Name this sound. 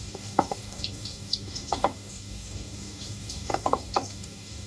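cleaver chopping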